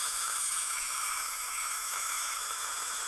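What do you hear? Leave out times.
Dental air-water syringe spraying water onto the tooth while a suction tip draws it away, a steady hiss; the phosphoric-acid etch is being rinsed off.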